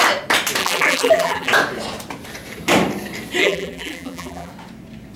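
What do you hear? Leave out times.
A short rising-and-falling whoop.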